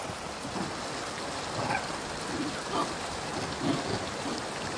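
Steady rush of flowing water, with a few faint short calls or voices about two, three and four seconds in.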